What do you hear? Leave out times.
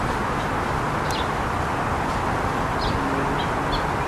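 A steady rushing background noise, with a few faint, short bird chirps scattered through it.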